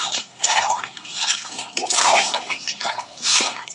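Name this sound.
water splashing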